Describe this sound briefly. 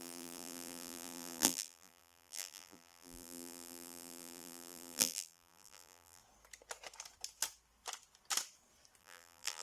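Clicks of a Sony WM-8 Walkman's buttons being pressed, with a faint low hum of the cassette mechanism running in a few short stretches between clicks.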